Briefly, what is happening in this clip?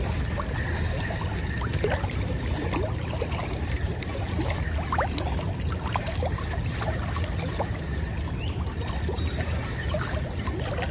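Small waves of the river lapping and trickling against a boat's side, over a steady low rumble.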